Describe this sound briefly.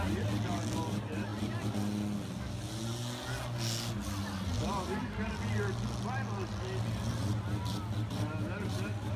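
Engines of small four-cylinder and V6 demolition-derby cars revving and running hard, their pitch rising and falling again and again as the cars drive and ram each other.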